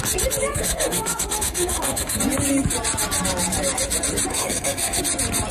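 Rapid scribbling of brown colour onto paper: short scratchy back-and-forth strokes at about eight a second, filling in an area with short up-and-down lines.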